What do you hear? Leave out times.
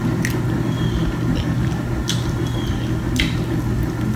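Close mouth sounds of eating seafood: chewing and wet lip-smacking.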